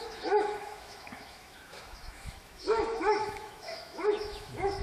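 A dog giving short, high yips that rise and fall in pitch, about six of them with gaps between.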